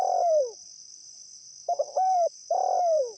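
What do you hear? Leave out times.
Spotted dove cooing.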